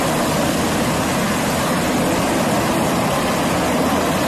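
Navy MH-60S Seahawk helicopter hovering low and moving off, its twin turbine engines and rotor running loud and steady with a fast fluttering beat from the blades.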